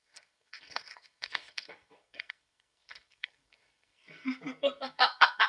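Crackling, rustling handling noise as paper and toys are moved close to the microphone. It builds near the end into a quick run of crunchy clicks, about eight a second.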